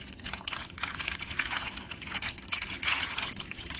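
Thin plastic packaging of a mochi squishy toy crinkling as it is handled and unwrapped: a dense run of irregular crackles.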